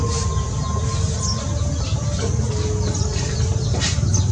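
Birds chirping and clucking: short high chirps every second or so and a few longer held low calls, over a steady low rumble.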